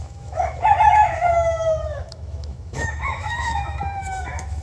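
A rooster crowing twice, each crow a long call that falls in pitch; the first, starting about half a second in, is the louder.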